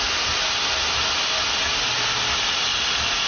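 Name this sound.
bandsaw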